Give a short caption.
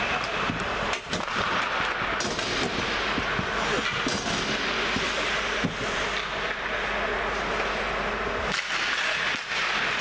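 Ice hockey play in a rink: skates scraping over the ice with a steady hiss, and several sharp clacks of sticks and puck hitting.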